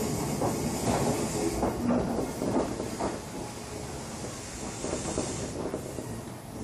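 Inside an Odakyu 8000 series commuter car, low hiss with scattered irregular knocks and clicks and brief low hums; no traction-motor whine is heard.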